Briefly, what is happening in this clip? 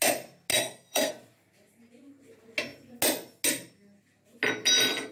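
Sharp metallic knocks and clinks of a steel socket wrench on the 17 mm centre nut of an LG direct-drive washing machine motor's rotor, as the nut is being loosened.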